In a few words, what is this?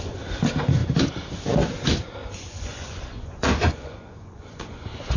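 handling noise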